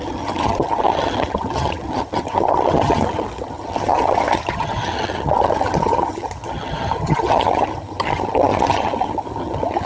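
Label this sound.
water splashing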